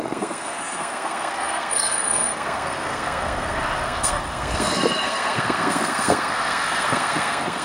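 Heavy road vehicle, a truck or bus, passing close by over steady traffic noise. There are short high squeals about half a second and two seconds in, and a low rumble builds through the middle.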